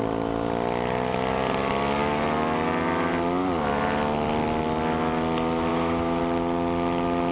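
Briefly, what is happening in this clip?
Lifan 150cc air-cooled single-cylinder pit bike engine accelerating up through the gears. Its pitch climbs in each gear and drops sharply at three upshifts.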